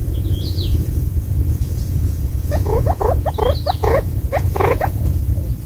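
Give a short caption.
Natal spurfowl pecking food from a plastic bottle feeder: bursts of rapid light taps, several clusters in a row with pauses between them, over a low steady rumble.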